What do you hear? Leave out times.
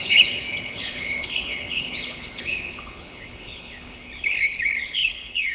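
Small birds chirping and twittering in quick rising-and-falling calls over a faint steady hum.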